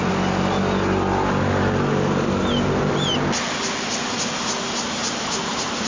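A steady engine hum with a couple of short rising chirps, which cuts off abruptly about three seconds in. Then comes outdoor ambience with high-pitched insect buzzing that pulses a few times a second.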